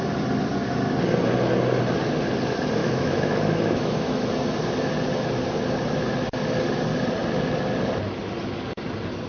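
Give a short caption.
An engine running steadily with an even hum, heard as background sound.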